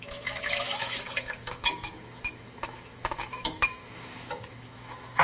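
Chicken broth poured from a measuring cup into a saucepan of roux, with light taps and clinks of the cup and whisk against the pot. A short, loud metallic clank comes near the end.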